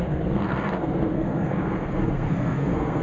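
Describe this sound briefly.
Aircraft engine noise from overhead: a steady, loud, low rumble.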